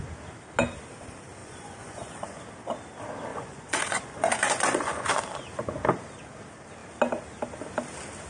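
Light clinks and taps of large glass jars being filled by hand with quince and pomegranate pieces: a sharp click about a second in, a quick run of taps around four to five seconds, and another click near seven seconds.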